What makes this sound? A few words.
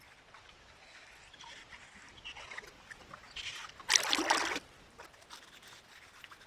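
water splashing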